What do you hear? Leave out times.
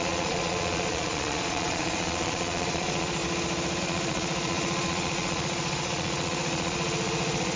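Machinery of an automatic paint-spraying line running: a loud, steady mechanical hum with a constant high hiss over it.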